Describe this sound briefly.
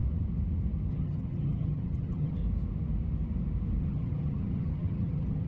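Steady low rumble inside a jet airliner's cabin on low approach: engines and airflow over the extended wing flaps, with a faint steady hum above it.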